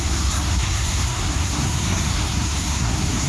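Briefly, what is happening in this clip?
Steady outdoor rumble and hiss, with a faint low hum underneath and no distinct events.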